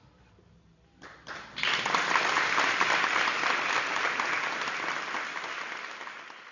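Audience applause: a few scattered claps, then the whole audience clapping about one and a half seconds in, slowly thinning out until the sound cuts off.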